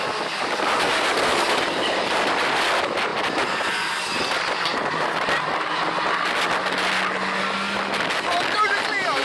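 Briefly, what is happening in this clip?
Saloon-bodied race cars lapping an oval short track: several engines revving and running as the cars pass, rising and falling with each pass, with tyre squeal at times.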